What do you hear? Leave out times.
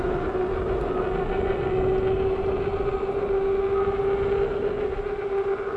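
Veteran Sherman electric unicycle riding on a tarmac lane: a steady motor whine over wind and road noise.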